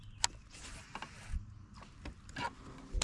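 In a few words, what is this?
boat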